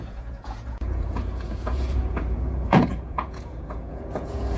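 Three sharp, short knocks, the loudest about three seconds in, over a low steady rumble.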